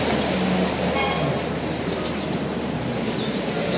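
Steady outdoor background noise, an even rush with no distinct event standing out.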